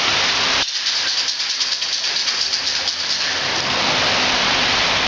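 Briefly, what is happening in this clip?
Steady rushing noise of rain and wind, with a low hum underneath.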